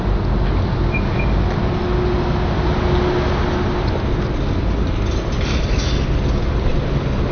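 Steady low rumble of outdoor street ambience, like distant traffic. There are two short high chirps about a second in and a few brief clicks around five and a half seconds in.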